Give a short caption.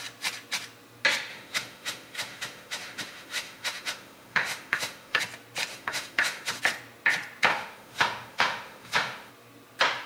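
Chef's knife chopping onion on a wooden cutting board.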